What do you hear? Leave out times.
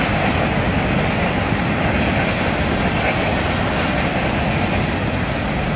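Freight train cars of a Union Pacific mixed freight rolling steadily past, wheels rumbling and clacking over the rail joints.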